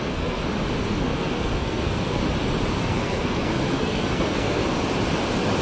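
Ocean surf washing on the beach: a steady rush of breaking waves that builds slowly in loudness.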